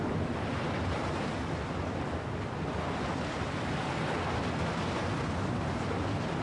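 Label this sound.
ocean waves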